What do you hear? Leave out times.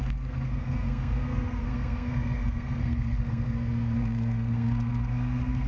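Suzuki GSX-R 600 inline-four engine running at steady riding revs, with wind and road noise.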